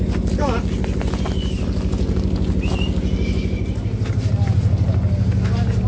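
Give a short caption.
Ponies being led on a paved lane, their hooves clopping.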